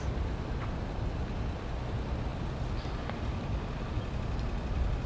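Steady city street traffic noise from cars and trucks passing on a busy avenue, a deep even rumble with no single vehicle standing out.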